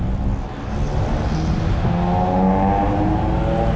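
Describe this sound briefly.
City road traffic heard from a moving bicycle: a steady low rumble.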